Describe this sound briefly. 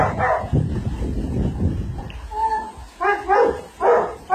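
A dog barking.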